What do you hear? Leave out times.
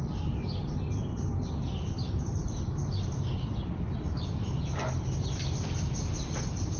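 Small birds chirping and calling repeatedly, over a steady low background rumble.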